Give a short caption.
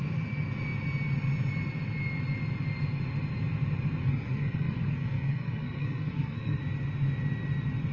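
Jet engine noise heard from inside the cockpit during the approach and landing: a steady low rumble with a high whine that slowly falls in pitch as the engine is throttled back.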